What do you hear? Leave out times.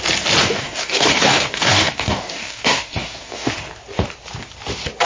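Cardboard shipping box and its packing being handled and pulled apart: cardboard and packing material crinkling and tearing, with knocks and thuds as pieces are lifted out. The handling comes in bursts.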